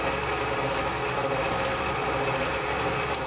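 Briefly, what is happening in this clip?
A vehicle's engine runs with a steady, even sound.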